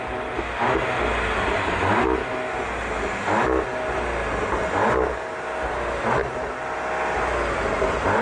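Seat Leon Cupra's 2.0-litre four-cylinder turbo petrol engine running, heard from outside the car; the sound swells about every second and a half.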